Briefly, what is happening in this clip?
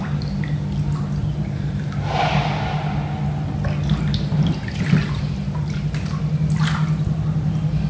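Bathwater sloshing and dripping as a person shifts about in a filled bathtub.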